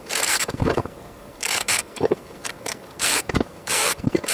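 Handling noise from a juniper log rack with mule deer antlers screwed to it: about five short scraping rubs, each under half a second, broken by a few sharp knocks of wood and antler.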